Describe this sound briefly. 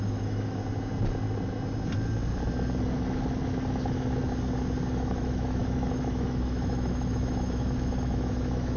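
Cessna 172's piston engine and propeller running at low taxi power, heard from inside the cabin.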